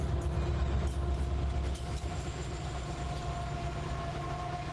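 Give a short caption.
A light engine consist of CSX diesel-electric locomotives, a GE SD70ACe leading, rolling past close by: a deep engine rumble with wheels clacking over rail joints as the lead unit reaches the microphone, and a few steady high tones over it.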